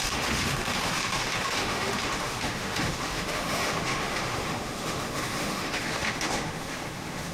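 Commercial C.H.I. sectional overhead door opening under its electric operator after the OPEN button is pressed. It rises with a steady mechanical run and continuous irregular rattling and clatter.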